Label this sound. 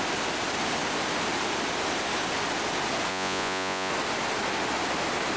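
waterfall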